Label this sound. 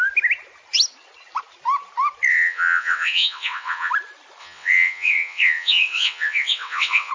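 songbird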